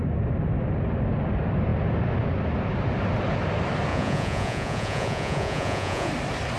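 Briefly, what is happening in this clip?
ICE high-speed train rushing through a tunnel towards the portal, a loud, steady noise that sounds like a passing jet plane.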